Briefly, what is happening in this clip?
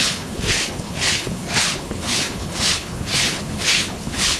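Steam locomotive B1A No. 251 working under steam.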